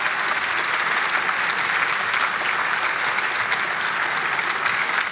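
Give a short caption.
Audience applauding: a steady, dense patter of many hands clapping.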